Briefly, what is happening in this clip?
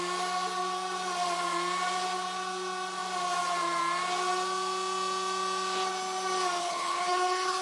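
Corded electric lawn mower running steadily with a whining motor hum, its pitch sagging briefly now and then as it cuts through the grass.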